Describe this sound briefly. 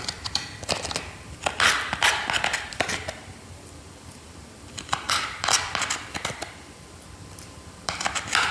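A metal spatula tool scraping and digging pressed eyeshadow out of a palette's pans, making crisp scratching and crackling as the powder breaks up. The scraping comes in five bursts with short pauses between them.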